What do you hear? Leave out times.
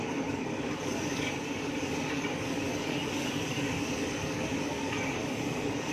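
Vegetables and spices sizzling on a large flat griddle (tawa) while a metal spatula scrapes, taps and clinks against it, over a steady low hum.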